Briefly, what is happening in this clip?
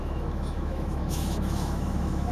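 Dennis Arrow double-decker bus running, heard from inside the cabin as a steady engine drone.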